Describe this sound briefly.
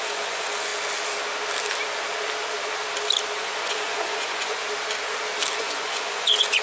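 Pen scratching on sketch paper in short strokes over a steady hiss and faint hum, with a few sharp ticks.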